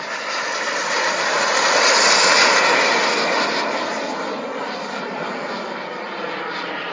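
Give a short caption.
Radio-controlled model jet flying past overhead.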